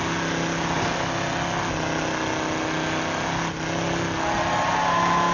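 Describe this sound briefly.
Steady motor noise of cars racing, an even drone over a hiss.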